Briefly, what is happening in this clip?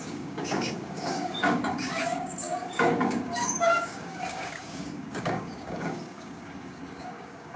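Rusty steel gear-and-crank linkage of a kinetic sculpture squeaking and creaking irregularly as its arm swings the wing, with scattered knocks.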